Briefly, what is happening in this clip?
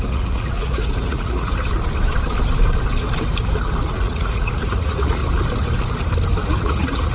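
Water running steadily in an agricultural irrigation channel.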